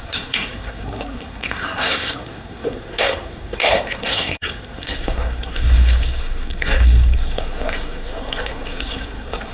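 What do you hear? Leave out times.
Close-miked eating sounds of a person eating spicy ramen and a cheeseburger: wet chewing and mouth noises with scattered sharp clicks, and a few low thumps.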